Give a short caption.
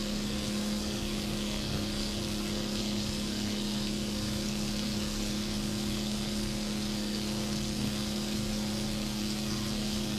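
Titan T-51 Mustang's Suzuki V6 with short stack exhausts running steadily in flight, heard from inside the cockpit as an even drone with a strong hum.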